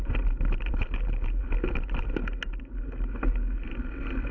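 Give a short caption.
Giant Stance 1 mountain bike ridden over a dirt singletrack, heard from a handlebar-mounted camera: a steady loud rumble of tyre and rushing-air noise, with constant irregular rattles and knocks as the front wheel and fork take roots and rocks.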